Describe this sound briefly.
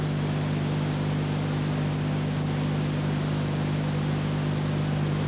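Steady hiss with a low, constant hum and no other sound: the background noise of an old silent-film transfer.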